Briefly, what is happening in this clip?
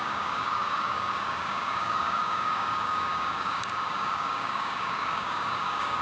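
HO scale model trains running on the layout: a steady whirring hiss with a wavering hum, and a faint click or two.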